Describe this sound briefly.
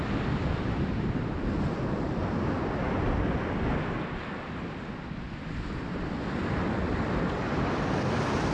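Surf breaking on a shingle beach.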